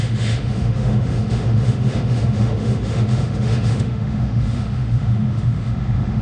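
Steel blade being honed back and forth on an oilstone: quick rasping strokes, about three a second, that stop about two-thirds of the way through. A steady low hum runs underneath.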